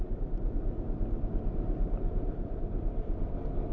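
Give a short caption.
Honda CB350's single-cylinder engine running under way, heard through wind and road rumble on the rider's microphone.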